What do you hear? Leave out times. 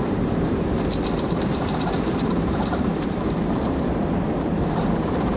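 Cabin noise of an Airbus A320 rolling out on a wet runway just after touchdown: a loud, steady rumble of engines and wheels.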